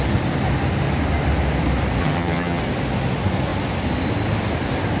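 Steady outdoor city noise: a low rumble of distant traffic mixed with wind buffeting the phone's microphone.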